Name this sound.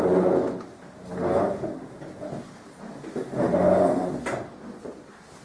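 furniture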